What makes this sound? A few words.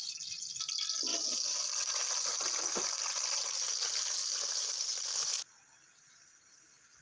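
frying food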